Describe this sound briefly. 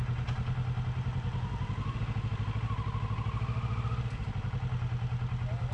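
Motorcycle engine heard from the moving bike at town speed.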